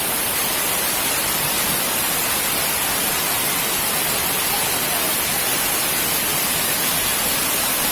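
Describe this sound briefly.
Waterfall cascading over rock slabs.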